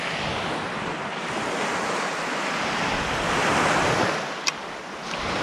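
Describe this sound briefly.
Gulf surf breaking and washing up the beach in slow swells, with wind buffeting the microphone.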